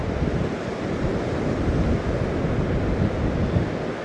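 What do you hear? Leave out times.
North Sea surf breaking on the beach in a steady wash, with wind buffeting the microphone.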